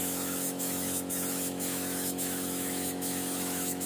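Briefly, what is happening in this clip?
Compressed-air paint spray gun hissing steadily over the constant hum of the air compressor that feeds it.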